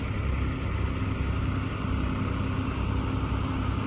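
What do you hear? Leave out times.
Vintage tractor engine running steadily while ploughing.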